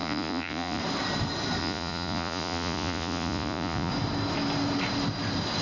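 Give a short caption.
Bombardier Flexity 2 light-rail trams rounding a tight curve, their wheels squealing in a steady high-pitched whine.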